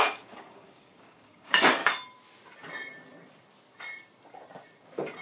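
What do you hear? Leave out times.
Kitchen dishes and utensils being handled: a series of separate clatters and clinks.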